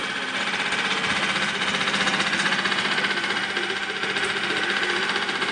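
A 2002 Mercury 4 hp four-stroke single-cylinder outboard motor running steadily.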